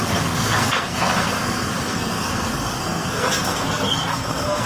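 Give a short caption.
Diesel engines of hydraulic excavators running steadily under load as they dig, with a low hum and a few short knocks.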